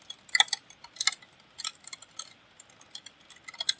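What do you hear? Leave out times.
Raindrops dripping and tapping on a hard surface close by.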